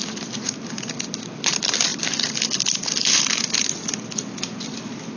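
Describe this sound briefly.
The crimped plastic wrapper of a 1990 Score football card pack crinkling and tearing as it is opened by hand. The crackles come in irregular bursts.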